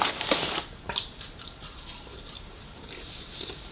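Close-miked chewing, with wet mouth clicks, as someone eats a mouthful of food. Loudest in the first second, then fainter scattered clicks.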